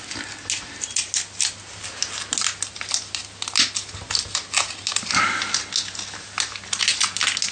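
Small clear plastic bag of tiny screws crinkling and crackling in the fingers, in short irregular crackles, as it is worked open to get a screw out.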